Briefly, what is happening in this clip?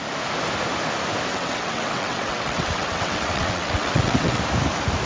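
Fast mountain creek rushing over rocks as whitewater, a steady full hiss of water.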